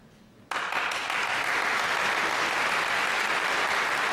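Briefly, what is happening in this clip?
Audience applauding.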